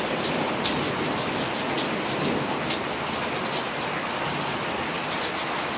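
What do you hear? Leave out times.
Steady rain falling in a thunderstorm.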